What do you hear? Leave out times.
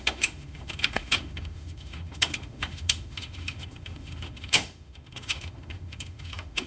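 Irregular small plastic clicks and taps as spring-loaded paper pickup rollers are fitted back onto their mounts in the tray cavity of an HP LaserJet M712 laser printer.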